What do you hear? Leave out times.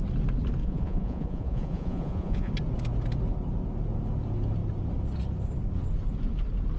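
Truck driving on a sandy dirt road, heard from inside the cab.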